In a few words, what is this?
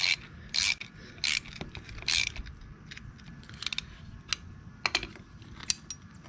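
ratchet wrench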